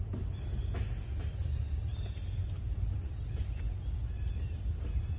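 Outdoor ambience: a steady low rumble with a few faint, short high chirps and light clicks or rustles.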